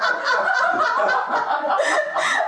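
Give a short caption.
A woman laughing, a long run of quick laughs.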